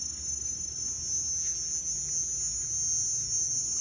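A steady, high-pitched insect chorus, such as crickets or cicadas, with a low rumble underneath.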